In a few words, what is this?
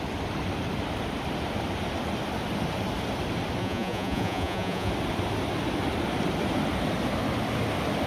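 stream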